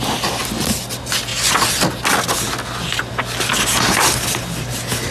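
Pages of a hardcover picture book being turned by hand: faint, scattered paper rustles with a few soft taps.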